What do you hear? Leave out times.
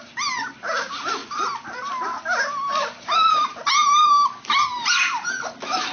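A litter of young puppies whimpering, yipping and growling as they play-fight, many short high squeals overlapping one another.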